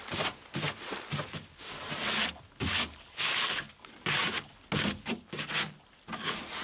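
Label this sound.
debris handling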